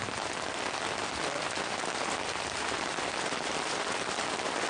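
Heavy thunderstorm rain pouring down steadily: a dense hiss of countless drops striking the ground and plants.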